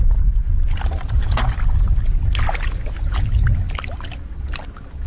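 Hands splashing and groping in shallow muddy water, a run of short irregular splashes and sloshes, the sharpest about a second in, over a steady low rumble.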